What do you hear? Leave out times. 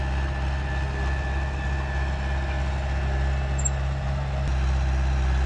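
Komatsu D31 bulldozer's diesel engine running steadily as the dozer pushes dirt, a deep, even drone.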